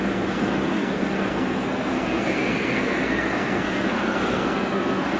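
Electric train at a station platform: a steady rumble with a constant low hum, and a fainter tone that slides down in pitch through the middle.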